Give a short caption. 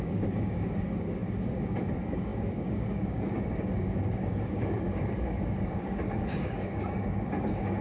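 Sotetsu 10000 series electric commuter train, an unrenewed car still with its original traction equipment, running at speed between stations, heard from inside the car: steady rumble of wheels on rail with a low motor hum.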